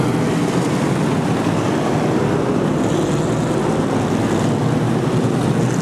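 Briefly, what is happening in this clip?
Field of street stock race cars running together on the track, their engines a loud, steady, unbroken noise as the pack goes by.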